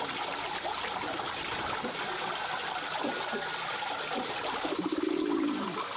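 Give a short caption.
Water pouring steadily from a bamboo pipe into a plastic basin, a continuous splashing trickle.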